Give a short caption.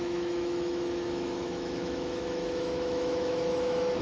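Solder billet peeling machine running: a steady motor hum whose tones shift now and then, with about a dozen sharp knocks at irregular intervals.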